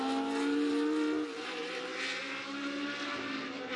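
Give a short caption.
Historic Formula 1 race cars' engines at full racing revs, with more than one car heard at once. Each engine's pitch climbs steadily and drops back at every upshift as the cars accelerate through the gears, again and again.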